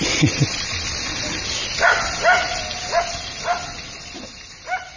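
A dog barking, five or six short barks spaced about half a second to a second apart, after a single louder, short, low sound about half a second in. Everything fades out near the end.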